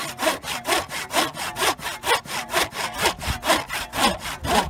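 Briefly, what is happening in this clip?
Hand sawing.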